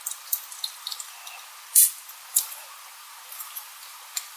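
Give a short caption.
Victorinox Swiss Army knife's metal tools clicking and snapping as they are opened and handled.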